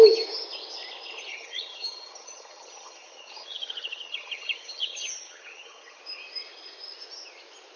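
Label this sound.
pigeon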